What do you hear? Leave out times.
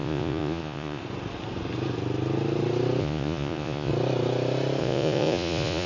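2005 Kawasaki Ninja 250's parallel-twin engine revving up and easing off again and again at low speed as the bike rides curves.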